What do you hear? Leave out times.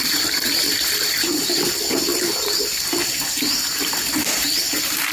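Running water, steady throughout.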